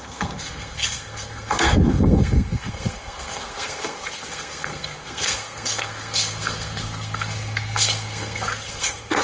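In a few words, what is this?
hose water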